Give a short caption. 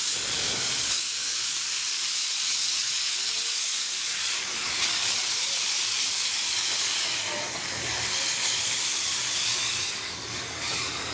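Steam locomotive C62 2 venting steam.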